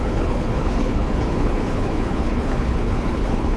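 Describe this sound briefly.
Motorcycle riding along at a steady pace: the engine running evenly under wind and road noise.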